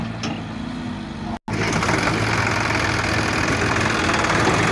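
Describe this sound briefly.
Sonalika DI-35 RX diesel tractor engine running as it pulls a trailer laden with mud across rough field ground, with the trailer's rattle and crunching under the wheels over a steady engine drone.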